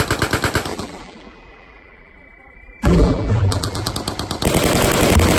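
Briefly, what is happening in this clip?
Machine-gun fire in long, rapid bursts of automatic fire, with short gaps between bursts.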